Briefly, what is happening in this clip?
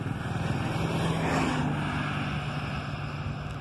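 Vehicle horn beeping.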